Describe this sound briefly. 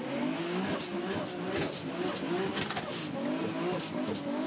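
Car engine held at high revs during a burnout, the revs wavering up and down as the spinning rear tyres squeal, with sharp crackles throughout.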